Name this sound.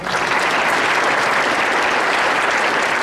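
applause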